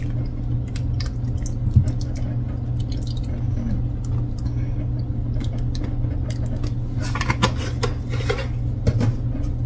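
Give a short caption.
Thick chocolate rice porridge cooking in a glass pot over a gas flame.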